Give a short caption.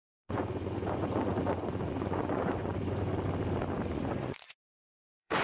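Motorcycle engines running as a group of custom bikes pulls away and rides along a street, with wind on the microphone.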